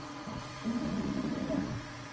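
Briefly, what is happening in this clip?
Ultimaker 2+ 3D printer mid-print.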